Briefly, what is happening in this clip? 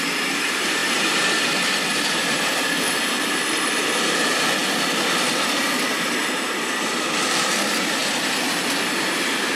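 Long passenger train of Belgian coaches rolling steadily past: the wheels run loud and continuous on the rails, with steady high-pitched squealing tones from the wheels.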